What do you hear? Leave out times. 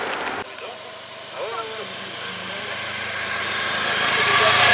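A motor vehicle passing by.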